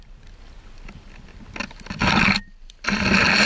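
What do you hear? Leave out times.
Dry weed stalks and snow rustling and scraping against the camera as it pushes through snowy brush with the dog, in irregular bursts with quieter gaps between.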